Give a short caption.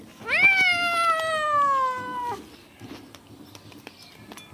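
Siamese kitten giving two long, drawn-out meows while eating fish from a bowl.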